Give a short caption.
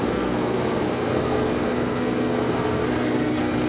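Cessna 172's piston engine and propeller running steadily, heard as a loud drone inside the cockpit.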